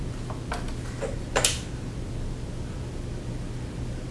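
A few faint, short clicks, the sharpest about one and a half seconds in, over a low steady hum.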